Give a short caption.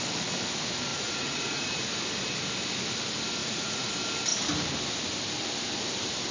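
Industrial heavy-component cleaning machine running, a loud, steady rushing noise.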